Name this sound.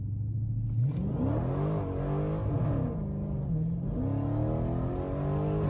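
car engine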